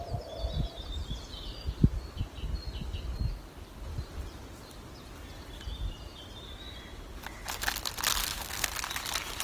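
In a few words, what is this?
woodland ambience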